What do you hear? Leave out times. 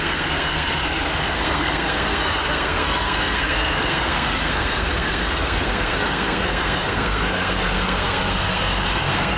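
Rain and traffic on a wet city street: a steady hiss of rain and tyres on wet asphalt.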